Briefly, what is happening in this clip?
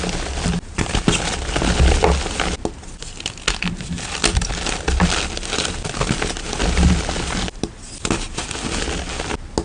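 Hands crushing blocks of gym chalk, the chalk crumbling with dense dry crackles and crunches.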